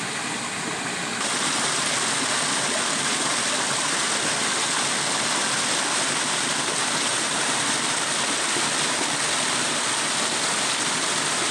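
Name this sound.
waterfall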